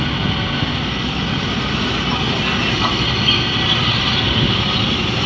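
Matador Shantui crawler excavator running steadily while it digs and lifts a bucket of wet soil.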